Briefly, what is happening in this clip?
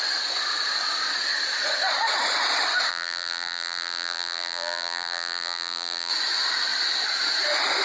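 Small waterfall spilling over rock ledges: a steady rush of falling water.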